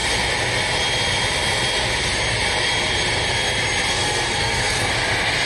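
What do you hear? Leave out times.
Parked Boeing 737-800 jet airliner running steadily at the gate: a constant rumble and hiss with a thin, steady high tone.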